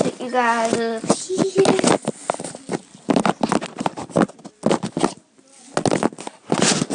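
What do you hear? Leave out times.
Irregular knocks, clicks and rustling from a phone being handled and moved about close to its microphone.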